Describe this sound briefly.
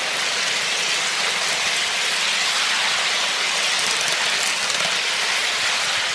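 Live steam miniature locomotive with Walschaert valve gear running along its track almost in mid-gear, a sign its valves are well set.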